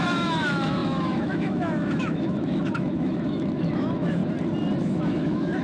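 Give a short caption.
Steady low cabin noise of a jet airliner in cruise, heard from a window seat, with indistinct passengers' voices and exclamations over it.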